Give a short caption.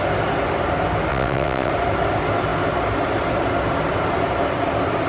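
MTR Tsuen Wan Line M-Train heard from inside a passenger car while running: a steady, even running noise from wheels and traction gear, with a steady hum through it.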